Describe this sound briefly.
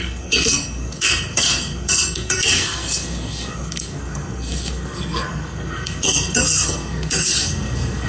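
Metal fork clinking and scraping on a steel plate as instant noodles are twirled up and eaten, with slurping and chewing between.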